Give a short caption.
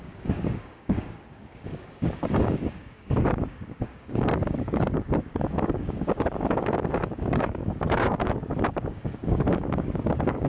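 Wind buffeting the camera's microphone in loud, uneven gusts, with ocean surf beneath.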